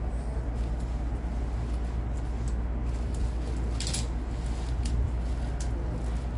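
A steady low hum, with scattered light metallic clicks of a surgical hemostat being handled; the sharpest click comes a little past halfway.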